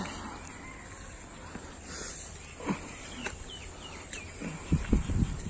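Outdoor birds calling, with a few short falling chirps a little past the middle, over a steady high hiss. A cluster of low thumps near the end is the loudest sound.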